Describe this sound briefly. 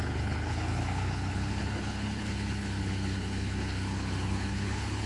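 ATV engine running under way, its pitch rising and falling with the throttle.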